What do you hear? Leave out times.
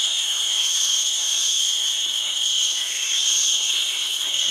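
Steady chorus of insects, several high-pitched drones held unbroken and layered over one another.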